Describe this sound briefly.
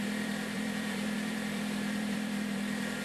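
2011 Hyundai Genesis Coupe's 2.0-litre turbocharged four-cylinder engine starting on freshly changed oil and idling.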